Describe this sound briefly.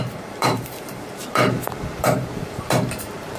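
Parang (machete) chopping a fresh tongkat ali root into thin slices on a wooden block.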